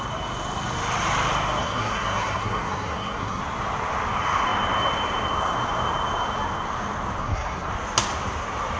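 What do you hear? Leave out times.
Street traffic.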